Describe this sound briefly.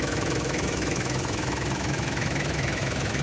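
Toyota 2L four-cylinder diesel engine idling steadily.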